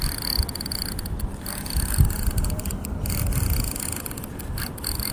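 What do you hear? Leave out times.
Fishing reel whirring and clicking as line is worked against a large fish on the line, with low rumbling handling noise on the microphone.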